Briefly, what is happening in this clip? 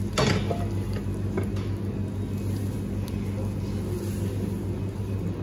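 Fish fillet frying skin-side down in a pan, a light steady sizzle over a steady low hum.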